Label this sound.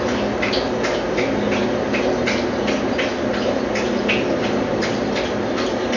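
dog drinking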